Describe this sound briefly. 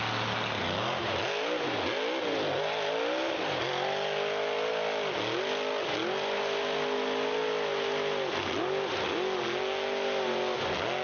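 Big Guns mega truck's 2100-horsepower engine revving hard through a mud pit, its pitch rising and falling over and over as the tires spin in the mud.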